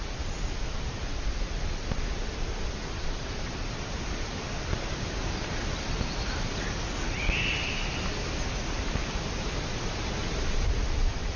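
Wind rushing over a treetop nest camera's microphone, a loud steady noise with heavy low rumble. A short bird call stands out about two-thirds of the way through.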